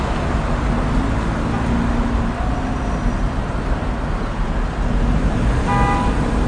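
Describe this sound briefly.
Road traffic ambience: a steady, continuous wash of passing cars and engines with a heavy low rumble.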